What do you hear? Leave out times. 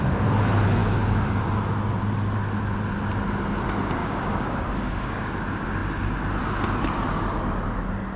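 Cars passing on a street over a steady rush of road noise. Several vehicles swell and fade.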